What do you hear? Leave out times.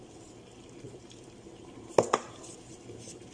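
Gloved hands quietly handling grape leaves and rice filling on a cutting board.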